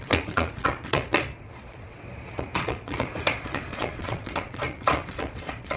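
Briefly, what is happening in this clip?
A deck of oracle cards being shuffled by hand.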